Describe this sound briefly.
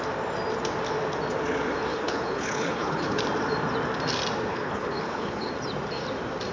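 Outdoor ambience: a steady background hiss with scattered short, high chirps of small birds.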